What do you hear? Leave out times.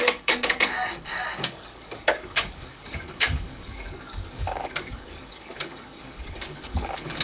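Ricoma multi-needle embroidery machine running at speed, a fast even stitching rattle as it tacks down chunky chenille yarn.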